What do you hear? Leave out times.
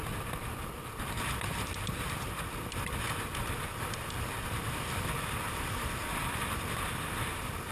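Steady wind noise on an action camera's microphone while riding a bicycle along an asphalt road.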